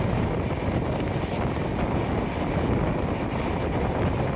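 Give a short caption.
Express passenger train running at speed, heard from beside the coach: a steady rumble of wheels on rail mixed with heavy wind on the microphone.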